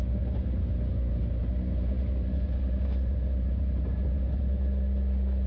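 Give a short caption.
Side-by-side UTV engine running as it drives along a dirt trail, a steady low drone whose pitch shifts a few times as the throttle changes.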